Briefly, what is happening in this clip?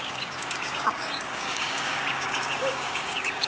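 Three-week-old ducklings peeping continuously as they peck at scattered rice, with a few louder duck calls now and then.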